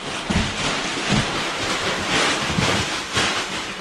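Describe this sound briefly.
Handling noise: irregular rustling with a few light knocks.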